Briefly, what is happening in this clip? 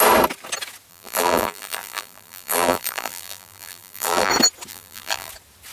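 Hammer striking small steel brackets on a steel workbench: a long series of sharp, irregular metallic blows with short ringing, some in quick runs, with lighter metal clatter between them.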